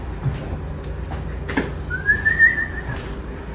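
A single whistled note about a second long, rising in pitch and then easing slightly down, about halfway through, just after a sharp click.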